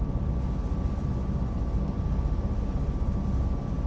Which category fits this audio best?
Soundscapes > Indoors